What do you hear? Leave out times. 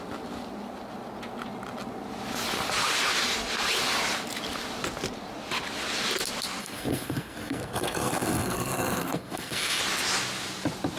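Packing tape on a cardboard shipping box being slit with a small blade.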